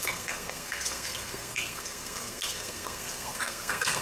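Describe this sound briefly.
Pork belly and enoki mushrooms sizzling in oil in a wide frying pan: a steady hiss dotted with frequent small crackles and pops.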